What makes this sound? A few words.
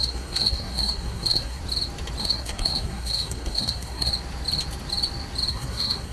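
cricket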